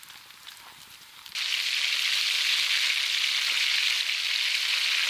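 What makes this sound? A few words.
frying food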